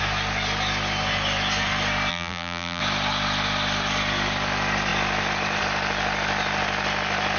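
Steady electrical hum of running aquarium equipment, with the hiss and bubbling of aeration breaking the water surface. A single light knock about two and a half seconds in.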